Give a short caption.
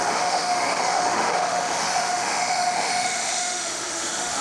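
Class 90 electric locomotive-hauled Mark 3 passenger trains passing at speed on electrified main line: steady wheel-on-rail rumble with a held whine that slowly falls in pitch.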